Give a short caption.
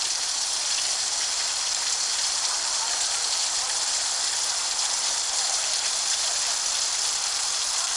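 Rainwater pouring off an overflowing gutter and splashing onto a metal electrical cabinet and the pavement, making a steady splashing hiss. The uploader thinks the gutter above the cabinet is blocked.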